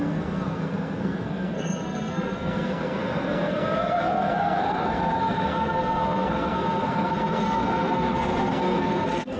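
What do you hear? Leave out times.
Train noise throughout. First comes the steady ride noise inside a moving train carriage.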